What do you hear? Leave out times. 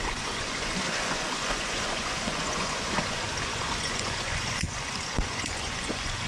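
Small forest stream trickling steadily where it runs through a split bamboo spout.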